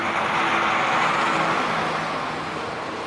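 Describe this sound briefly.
A car passing by on a street.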